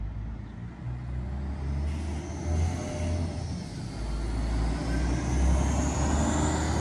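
A motor vehicle on the road going by over a low rumble, its noise swelling over several seconds and loudest near the end.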